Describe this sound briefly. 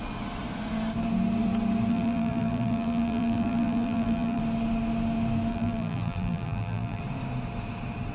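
Steady fan-like blowing hum of a hot-air rework station on the repair bench.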